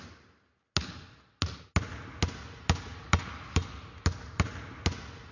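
A basketball bouncing on a hard floor, about a dozen bounces with an echoing tail after each. The first two come slowly, then the ball is dribbled steadily at about two bounces a second, stopping suddenly near the end.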